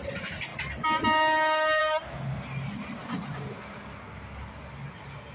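A semi truck's horn sounds once for a little over a second, about half a second in, over the running diesel engines of tractor-trailers passing close by.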